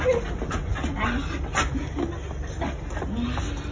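Shiba Inu whining in excitement: several short whimpers that rise and fall in pitch.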